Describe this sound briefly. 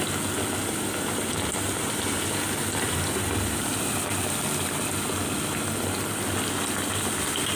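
Oil sizzling steadily around eggplant slices in a gram-flour batter as they fry in a pan, with a few small pops here and there.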